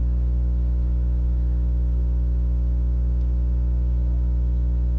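Steady low electrical mains hum with a string of evenly spaced overtones above it, unchanging in level.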